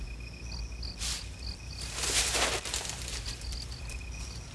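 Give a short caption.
Crickets chirping steadily in a night soundscape over a low hum.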